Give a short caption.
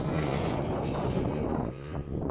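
Gusty wind buffeting the microphone, over the steady low hum of an oil-well pumpjack's electric drive motor and gearbox. The machine hum comes through more plainly in two brief lulls in the wind late on.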